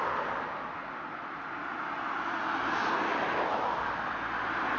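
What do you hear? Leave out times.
Cars passing close by on a road, one after another, their tyre and road noise swelling and fading. The later passes run longest.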